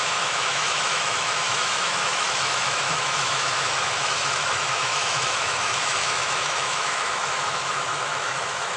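A model train of tank cars rolling past on the layout's track, a steady hiss of small wheels on rail, over the idling diesel engine sound of a sound-equipped model CSX locomotive waiting in the siding.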